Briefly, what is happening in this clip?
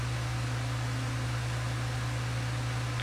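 An electric pedestal fan running: a steady low hum under an even hiss, unchanging throughout.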